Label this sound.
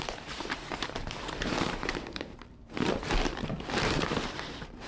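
paper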